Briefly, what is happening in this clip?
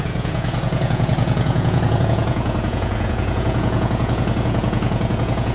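Harley-Davidson Twin Cam V-twin of a 2015 Heritage Softail running steadily, warming up to operating temperature after an oil change.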